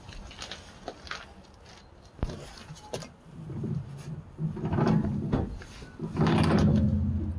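Scraping and rubbing handling sounds on the wood chipper's steel cutter disc and housing as it is worked by hand, with a sharp knock about two seconds in and two louder scraping stretches in the second half. The chipper is not running.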